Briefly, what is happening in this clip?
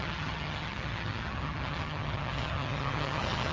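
Highway traffic with cars passing close by and a steady low rumble.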